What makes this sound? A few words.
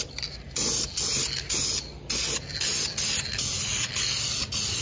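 spray can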